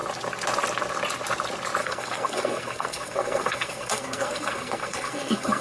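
A pot of ginataang labong (bamboo shoots in coconut milk) bubbling on the stove, stirred with a spoon, with a few sharp clicks of the spoon against the stainless-steel pot, the loudest near the end.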